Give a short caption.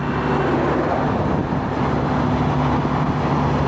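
A vehicle engine idling steadily, with freeway traffic rushing past.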